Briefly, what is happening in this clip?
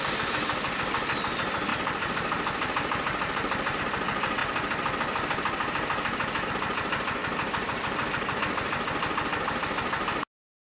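Small engine driving a hydraulic seaweed press, running steadily.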